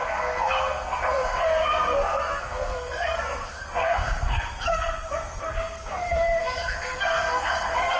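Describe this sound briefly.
A pack of rabbit-hunting hounds baying and yelping on a chase, many voices overlapping.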